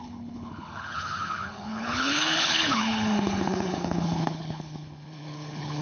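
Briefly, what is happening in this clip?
Drift car sliding through a corner, its engine revving hard and its tyres squealing and skidding.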